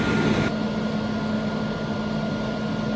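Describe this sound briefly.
A bucket truck's Cummins ISL9 inline-six diesel running steadily, with a constant hum.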